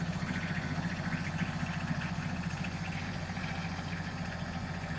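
Iseki TLE3400 compact tractor's diesel engine running steadily at an even pace as the tractor drives.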